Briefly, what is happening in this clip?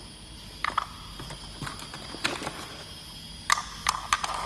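Small hard plastic jars being handled and set down, giving irregular clicks and short clatters.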